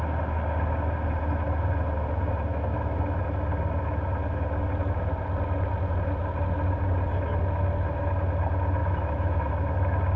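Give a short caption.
Golf cart running along a paved road.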